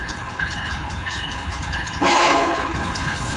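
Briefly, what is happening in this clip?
Diesel locomotive multi-chime air horns sounding in blasts: a long one, a short one and a long one, with the rumble of the passing train between them.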